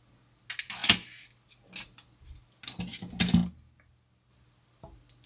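Clicks and light metallic knocks of a clock movement being worked by hand: a screwdriver on the movement plate and the platform escapement being lifted off it. They come in uneven clusters, the loudest about a second in and around three seconds in, with a single click near the end.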